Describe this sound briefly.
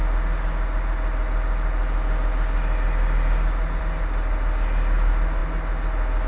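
A large engine idling steadily.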